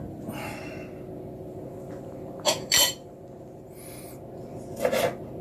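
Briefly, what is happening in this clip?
Kitchen handling sounds: a few sharp knocks and clicks.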